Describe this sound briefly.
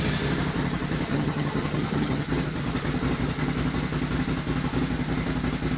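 Can-Am Renegade 1000's V-twin engine running steadily after being started, freshly refilled with oil so the oil filter cavity fills.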